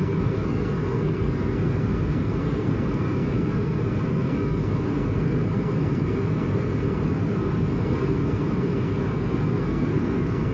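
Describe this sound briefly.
Steady in-flight cabin noise of an Airbus A220-300, heard from a window seat over the wing: a deep, even rumble of its Pratt & Whitney PW1500G geared turbofans and rushing air, with a faint steady hum on top.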